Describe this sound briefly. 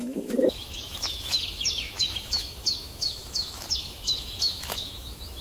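A string of short animal sound clips. First comes low pigeon cooing with wing flaps.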